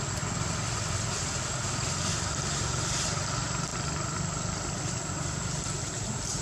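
A steady low rumble with a faint high hiss, engine-like in character, with a few faint clicks near the end.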